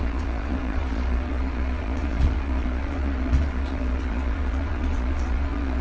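Steady low electrical hum in a quiet room, with two faint dull thumps about a second apart near the middle, which the listeners take for someone knocking at a door.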